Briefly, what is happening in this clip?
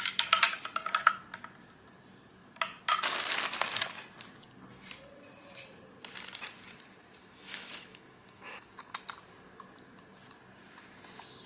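A tablet in a folding case handled and set down on a textured table mat.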